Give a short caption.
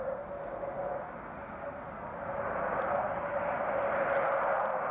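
A pair of English Electric Lightning jet fighters approaching overhead, the rushing noise of their Rolls-Royce Avon turbojets growing steadily louder.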